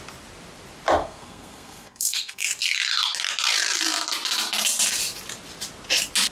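Green protective plastic film being peeled off a clear plastic sheet: a crackling, crinkling rip lasting about three seconds. Brief handling sounds come about half a second in and twice near the end.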